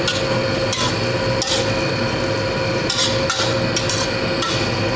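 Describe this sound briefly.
Metal spatula scraping and clanking against a steel wok as sliced bamboo shoots are stir-fried, in quick irregular knocks, over a steady hum.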